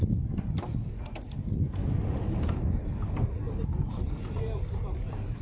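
Wind buffeting the microphone as a dense, uneven low rumble, with scattered voices of people nearby.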